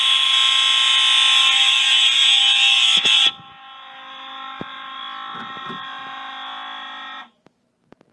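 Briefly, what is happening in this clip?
A fire alarm system's horns, a Wheelock MT-24-LSM set to continuous horn among them, sounding a steady, harsh, loud tone at high volume.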